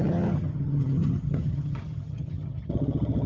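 Quad bike engine revving, its pitch sweeping up and down, with a few knocks. About three seconds in it changes abruptly to a quad engine running with a fast, even pulsing beat.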